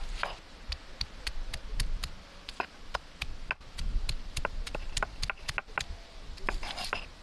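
Stone roller rolling over a flat stone grinding slab, crushing food by hand. It makes irregular sharp clicks and knocks of stone on stone, a few a second.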